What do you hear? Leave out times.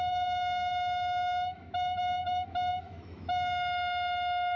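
Horn of an EMD HGMU-30 diesel-electric locomotive, heard from its cab: a single steady high note sounded in a pattern of blasts.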